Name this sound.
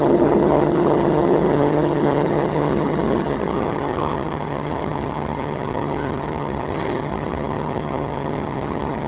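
truck engine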